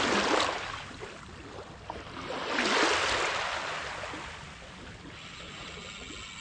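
Small waves washing in over shallow sand around a wading angler's feet. The hiss swells twice, once right at the start and again, longer, about three seconds in, then settles to a steady lower wash.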